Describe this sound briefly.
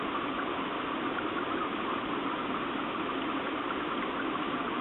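Steady rushing of stream current heard underwater through the camera housing, muffled, with faint scattered ticks.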